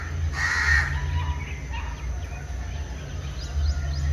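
Birds calling: two harsh, hoarse calls in the first second and a few quick, high rising chirps near the end, over a low steady hum.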